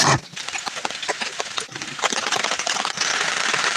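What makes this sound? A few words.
power tools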